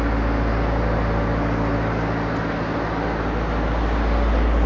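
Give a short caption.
A steady mechanical hum with several constant tones over a low rumble that swells and fades slowly.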